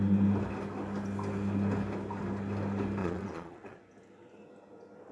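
Daewoo DWD-FT1013 front-loading washing machine on rinse: the drum motor starts abruptly with a steady hum and turns the drum, water and wet laundry sloshing inside, then stops about three and a half seconds in.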